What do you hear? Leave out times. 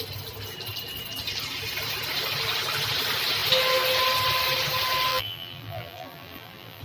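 Hot oil sizzling and bubbling as battered chicken lollipops deep-fry in a kadai.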